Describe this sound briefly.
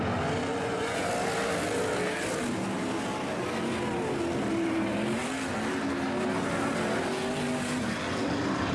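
Several non-wing sprint cars racing on a dirt oval. Their loud engines rise and fall in pitch, overlapping, as the pack circles the track.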